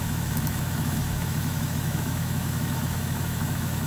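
Steady low hum with no speech, the background noise left once the talking stops.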